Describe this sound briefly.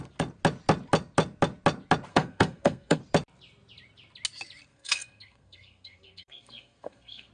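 A cleaver chopping fish on a wooden cutting board.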